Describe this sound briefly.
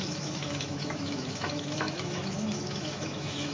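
Cubed potatoes sizzling in butter in a non-stick frying pan, with a wooden spoon stirring them and knocking and scraping against the pan again and again.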